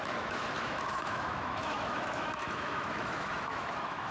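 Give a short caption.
Pickleball paddles hitting a hard plastic ball.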